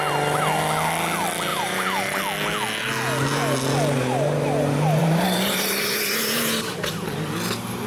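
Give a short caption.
Off-road 4x4 race vehicle's engine revving hard, its pitch rising and falling.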